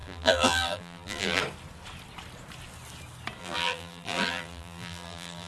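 Spatula scraping and turning ground beef in a cast-iron skillet, four short strokes over a faint steady hum.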